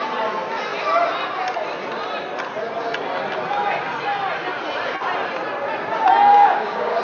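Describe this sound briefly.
Several voices talking and calling out at once, overlapping with no single clear speaker.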